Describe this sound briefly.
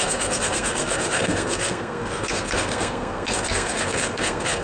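Scrubbing on a printed circuit board with a small brush.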